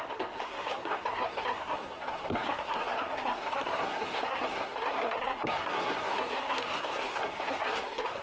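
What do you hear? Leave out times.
Steady rain pattering on a VW Beetle's metal roof, heard from inside the car.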